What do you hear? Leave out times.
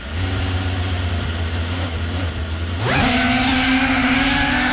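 FPV whoop drone's motors and propellers whining, the pitch wavering up and down with throttle.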